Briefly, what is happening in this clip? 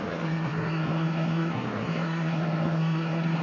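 Heavy diesel engine of a Komatsu PC2000 mining excavator running under load as it digs and swings, a deep steady drone.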